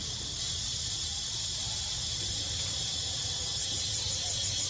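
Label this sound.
insects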